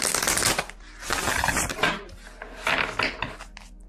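A deck of tarot cards being shuffled: a fast fluttering run of card clicks for most of the first second, then softer rustling and a few separate flicks of the cards.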